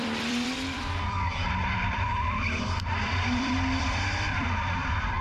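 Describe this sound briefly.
BMW drift car engines revving hard, their pitch rising and falling over and over as the throttle is worked through slides, with tyres screeching as the cars drift.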